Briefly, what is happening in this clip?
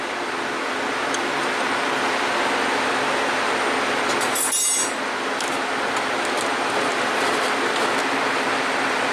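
Steady background hum with scattered light clicks and knocks of metal feeding tongs handled against a plastic insect enclosure.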